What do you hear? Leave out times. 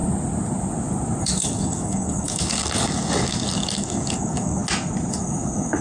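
Plastic food packaging crinkling and being torn open, with a few sharp clicks and snaps.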